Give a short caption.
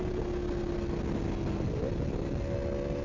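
Sport motorcycle engine running hard at highway speed, heard from the rider's onboard camera with wind rush. The engine note holds steady for stretches and drops or climbs several times as the throttle changes.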